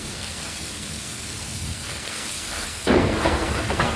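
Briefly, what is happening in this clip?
Heavy tropical rain with near-continuous rolling thunder.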